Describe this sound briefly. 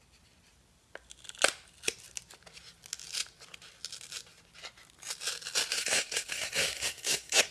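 Stiff cardboard mailer being torn open by hand: rasping stretches of paperboard tearing, mixed with sharp clicks and taps of the mailer being handled.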